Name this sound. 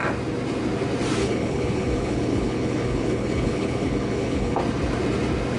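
cooking pot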